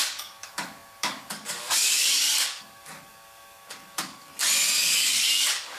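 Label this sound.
drill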